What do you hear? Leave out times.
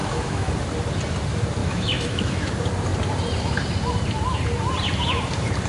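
Outdoor background noise.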